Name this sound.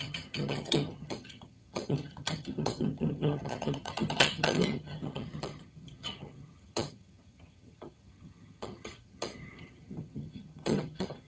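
action figure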